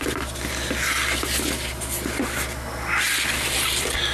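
Packaging being handled as a Blu-ray box set is opened: light clicks and taps, with two short scraping, rustling swells, one about a second in and one about three seconds in.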